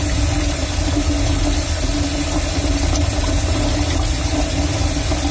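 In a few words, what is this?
tap water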